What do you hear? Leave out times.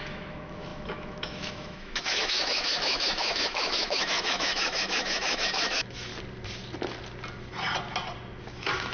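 A rotary tool with a sanding drum whines against the wooden hatchet handle.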